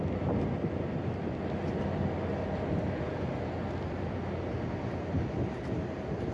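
NJ Transit ALP-45DP dual-mode locomotive running on its diesel engines at close range, a steady low rumble.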